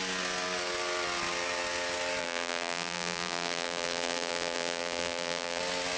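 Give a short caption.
Jawa motorcycle engine held at high revs during a burnout, with a dense hiss of the spinning rear tyre over the steady engine note.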